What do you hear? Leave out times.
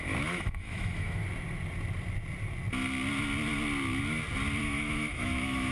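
Dirt bike engine running under throttle, its note rising and dipping as the bike rides up a sand dune. Heavy wind rumble on the bike-mounted camera's microphone.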